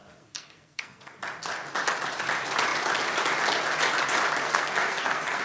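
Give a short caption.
A room of people applauding: a few scattered claps that build into steady applause.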